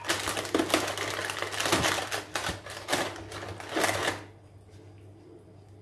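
A dense crackling rustle of something being handled by hand, lasting about four seconds and then stopping.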